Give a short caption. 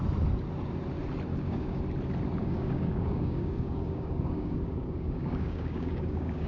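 Wind buffeting the microphone over the wash of small waves.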